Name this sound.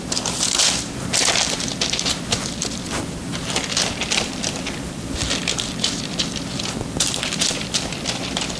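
parchment paper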